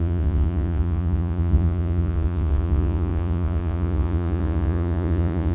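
2015 Volkswagen CC's 2.0-litre turbocharged four-cylinder engine idling: a steady low hum with a faint constant tone.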